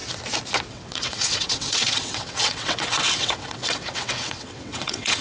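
Paper pages of a handmade journal being turned and handled: faint, irregular paper rustling and soft clicks, with one sharper tick near the end.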